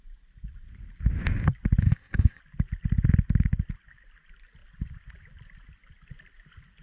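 Water sloshing and splashing as a person wades in a shallow river, loudest in a cluster from about one to four seconds in, then settling. A steady high hiss sits under it throughout.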